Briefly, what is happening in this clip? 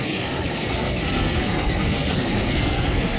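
Freight train running through floodwater that covers the track, a loud, steady rush of churned-up water and spray.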